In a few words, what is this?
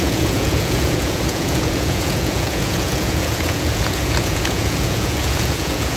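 rain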